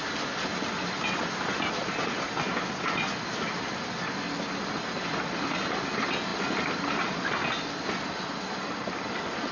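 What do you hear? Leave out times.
Steady hiss of escaping steam from rebuilt Bulleid Pacific steam locomotives, with scattered short metallic clanks and ticks.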